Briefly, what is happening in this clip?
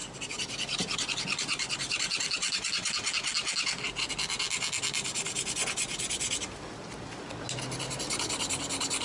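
A scraper rasping quickly along a fire-starter flint rod over tinder, shaving the rod so that it will light more easily. The strokes come in two long runs of fast scraping, and the first run is louder.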